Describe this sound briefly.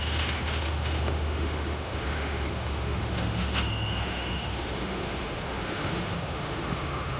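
Small wood fire crackling in a stainless steel twig stove.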